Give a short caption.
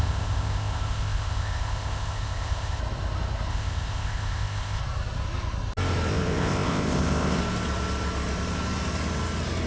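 Polaris RZR side-by-side's engine running under throttle while driving over sand dunes, its note rising and falling, heard from inside the open cab.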